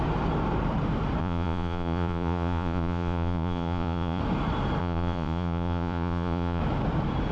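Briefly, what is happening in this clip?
Helicopter in flight: the steady, loud drone of its engine and rotor, unbroken throughout.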